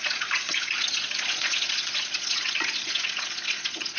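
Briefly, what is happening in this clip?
Potato cheese balls deep-frying in hot oil: steady sizzling with many small crackles. The balls have turned brown and are done.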